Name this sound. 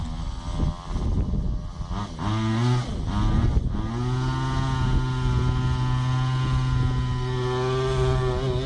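RC car engine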